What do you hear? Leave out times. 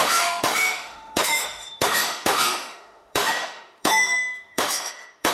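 A shot-timer beep.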